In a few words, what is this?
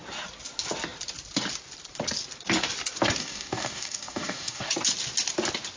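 footsteps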